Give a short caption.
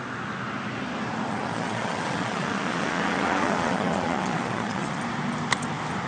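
Road traffic: cars passing one after another.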